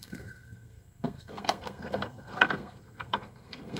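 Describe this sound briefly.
Metal wrench clicking and scraping on a bolt as the spin-dryer drive of a single-tub washing machine is tightened.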